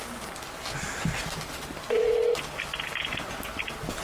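A telephone call being placed over faint line hiss: a short steady beep about two seconds in, then a quick run of brief clicks and bursts from the phone line.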